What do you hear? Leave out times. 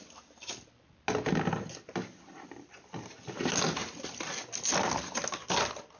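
Stiff clear plastic doll packaging crinkling and crackling in irregular bursts as it is cut and pulled apart by hand.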